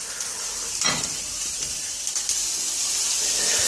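Seafood (cuttlefish, swordfish steaks and king prawns) sizzling on a wire grill over glowing charcoal: a steady hiss broken by a few sharp pops, one about a second in and a couple more midway.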